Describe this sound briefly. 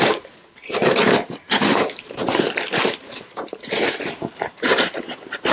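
A parcel being unwrapped by hand.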